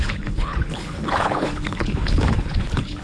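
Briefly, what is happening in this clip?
Kayak paddle strokes: the blades dip and splash into the lake water at an irregular pace, with water running off them.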